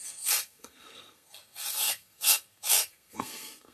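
Aerosol can of penetrating lubricant sprayed in about five short hissing bursts onto the gear and bearings of an opened hand mixer.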